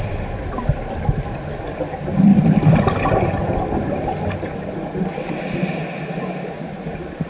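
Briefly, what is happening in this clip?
Scuba diver breathing through a regulator underwater: a brief hiss on each inhale.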